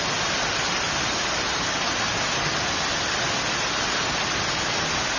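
Steady, even rushing hiss of water falling down an artificial rock waterfall into a pool.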